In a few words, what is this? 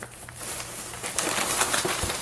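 plastic bag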